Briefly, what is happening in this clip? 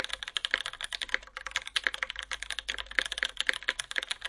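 Typing on a Skog Reboot custom mechanical keyboard with lubed and filmed Serika silent switches, very, very quiet.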